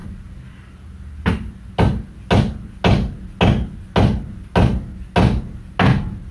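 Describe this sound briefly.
Hand-tool work on a tractor engine.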